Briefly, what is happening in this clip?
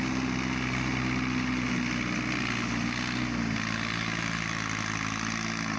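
Yanmar YM3000 tractor's three-cylinder 3T84 diesel running steadily under load while driving a round baler.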